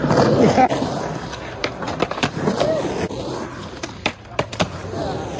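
Skateboard wheels rolling over rough asphalt and up and down a small ramp, with several sharp clacks as the board and wheels strike the ramp and ground.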